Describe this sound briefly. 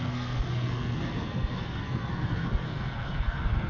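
Twin-engine turboprop air tanker with its propellers in reverse pitch, braking the aircraft on its landing rollout.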